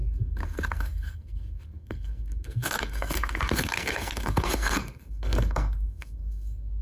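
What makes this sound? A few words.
soap wrapper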